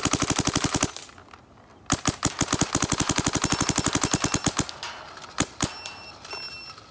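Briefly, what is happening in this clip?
Dye DSR paintball marker, stock bolt, firing on compressed air in NXL 10.5 ramping mode.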